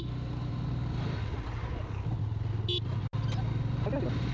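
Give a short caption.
Sport motorcycle engine running at low revs during a slow ride.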